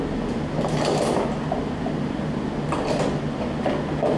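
Tools being rummaged through and picked up on a workbench: a few short clatters and rustles, about one second and three seconds in and twice near the end, over a steady low hum in the shop.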